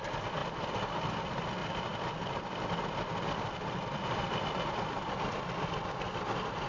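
Steady road and engine noise of a car driving along a highway bridge, heard from inside the cabin.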